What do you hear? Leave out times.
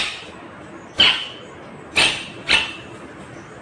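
Indian ringneck parakeet giving six short, sharp calls.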